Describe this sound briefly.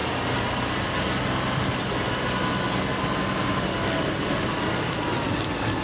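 Fendt 936 Vario tractor's six-cylinder diesel running at low speed while it manoeuvres.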